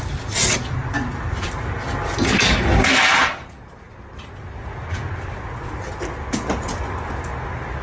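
Homemade sheet-metal pizza peel scraped and lifted off a metal tabletop: a loud metallic scrape about two and a half seconds in, lasting about a second. A few light knocks come before and after it, over a low steady background.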